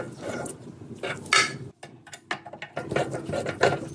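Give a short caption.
Screwdriver turning out screws from the rusted steel frame of a book-binding machine: runs of rapid fine metallic ticking, broken by a few sharp metal clinks and knocks.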